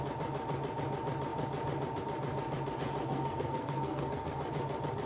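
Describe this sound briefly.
CNY E960 embroidery machine stitching a design automatically: rapid, even needle strokes over a steady motor whine as the hoop carriage moves the fabric.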